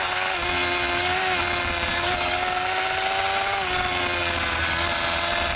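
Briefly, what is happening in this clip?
Middleweight superbike engine at race speed, heard from an onboard camera with wind rumble on the microphone.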